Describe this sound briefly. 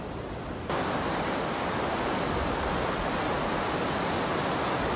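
Large waterfall rushing.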